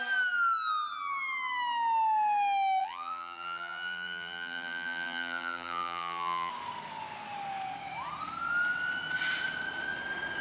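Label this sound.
fire engine siren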